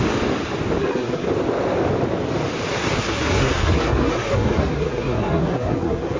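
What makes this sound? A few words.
wind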